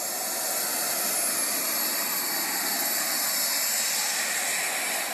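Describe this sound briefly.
Twin miniature jet turbines of a radio-controlled Su-37 model: a high whine over a loud rushing exhaust.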